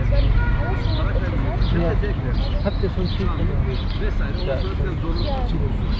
Lohmühlenstr. - Ufer / river bank
lohmühlenstr., riverside, landwehrkanal and teltowkanal meet here. former berlin wall area. warm summer sunday evening, steps, people talking. (binaural recording, use headphones)
Berlin, Germany